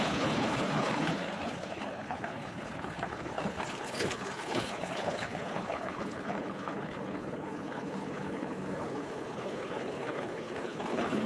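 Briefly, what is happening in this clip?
Pickup trucks towing trailers driving slowly past close by, engines running and tyres on gravel.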